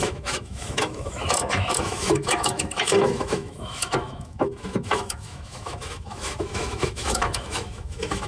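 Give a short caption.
Ratchet clicking in rapid, irregular runs on an oxygen-sensor socket as the sensor is tightened into the exhaust pipe, mixed with metal scraping and rubbing.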